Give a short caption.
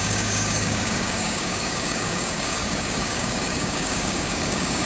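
6.0-litre Vortec V8 of a 2003 GMC Sierra 2500, running under the open hood.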